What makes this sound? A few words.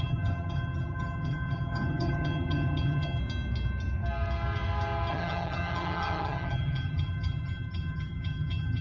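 train horn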